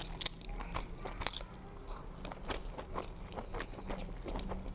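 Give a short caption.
Close-up chewing and biting of pan-fried dumplings: wet mouth clicks and smacks scattered irregularly, over a steady low hum.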